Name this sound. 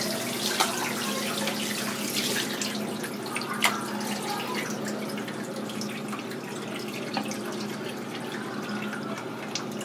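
sink water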